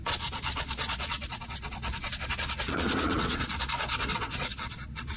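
Black watercolour pencil scratching on cardboard in quick back-and-forth shading strokes, several a second, faint, with a brief pause just after the start and another near the end.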